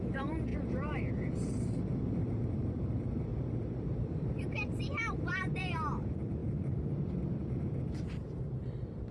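Car wash dryer blowers driving a loud, steady rush of air against the car, heard from inside the cabin.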